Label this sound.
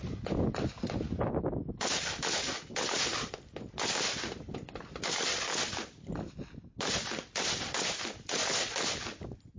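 rifle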